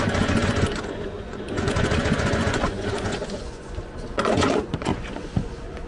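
Domestic sewing machine stitching in two short runs, basting layers of fabric together. A few sharp mechanical clicks follow about four and a half seconds in.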